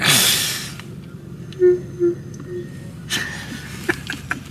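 A man laughing breathily: a loud wheezy exhale at the start, then three short hummed laugh sounds about two seconds in, with a few small clicks near the end.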